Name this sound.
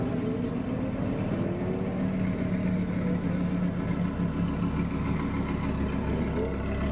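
car engine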